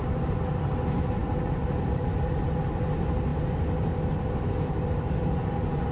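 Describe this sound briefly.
Steady engine and tyre drone heard inside a vehicle's cabin cruising at highway speed.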